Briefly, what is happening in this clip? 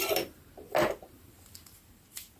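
Paper and a small leather-covered notebook being handled by hand: a light click.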